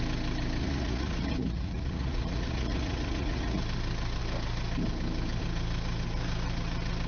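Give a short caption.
Kubota M7040 tractor's diesel engine idling steadily.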